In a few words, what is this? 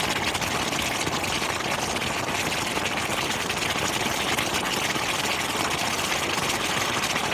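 forge burner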